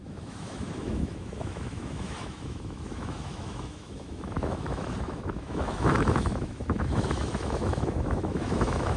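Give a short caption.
Wind buffeting the microphone over the rush and splash of water along the hull of a sailboat heeled under sail. Loudest in the first part.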